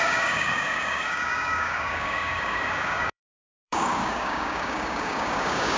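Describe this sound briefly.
German two-tone emergency siren (Martinshorn) alternating between two pitches on an approaching emergency doctor's van.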